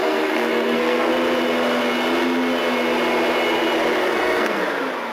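Commercial upright vacuum cleaner running steadily on an entry mat: a motor hum over a rushing airflow. Near the end the motor's pitch drops and the sound fades as it winds down.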